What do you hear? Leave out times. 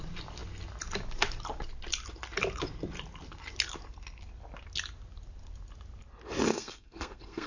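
Close-miked biting and chewing of crispy battered sweet-and-sour pork (tangsuyuk), with many crisp crunches and crackles of the fried coating, in irregular runs throughout.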